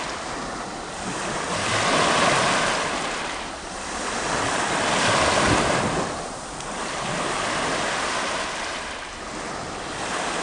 stodby, waves of the east sea
constant waves on the stoney berach shore at stodby, lolland, denmark - a mild wind breeze on a fresh summer morning
international sound scapes - social ambiences and topographic field recordings